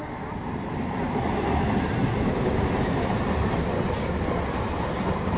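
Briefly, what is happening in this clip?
Indian Railways EMU electric local train running past on the next track, a steady rumble of wheels on rail.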